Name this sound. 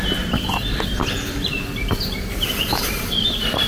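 footsteps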